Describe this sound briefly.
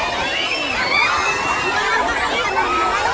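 A large crowd of children shouting and calling over one another without a break, with water splashing as they wade in a shallow muddy pond.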